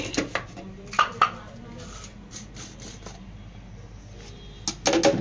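A small mixer grinder's motor cuts off at the start. Then come sharp knocks and clinks as its jar is twisted off and handled, and a quick cluster of taps near the end as the ground Oreo biscuit is knocked out into a plastic blender jug.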